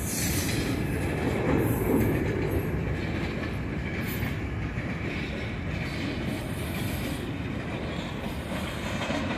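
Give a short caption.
Freight train cars rolling past: a steady rumble and clatter of steel wheels on the rails, with brief high-pitched wheel squeals now and then.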